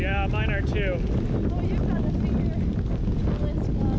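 Steady, loud wind rumble on the microphone of a bicycle moving along a dirt road, mixed with the noise of the ride. A short snatch of a person's voice comes near the start.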